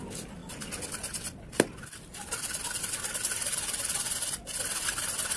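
Hacksaw cutting through PVC pipe in quick back-and-forth strokes, lighter at first and then steadier and louder from about halfway in, with one sharp click just under two seconds in.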